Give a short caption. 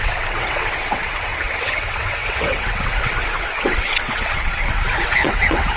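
Water lapping against the hull of a small fishing boat, over a low rumble of wind, with a few faint clicks.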